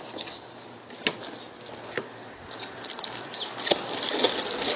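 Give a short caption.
A cardboard box being opened by hand and its plastic wrap handled.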